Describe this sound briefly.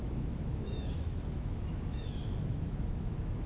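A small bird calling repeatedly with short, high, falling chirps in twos and threes, over a steady low rumble of wind and water noise.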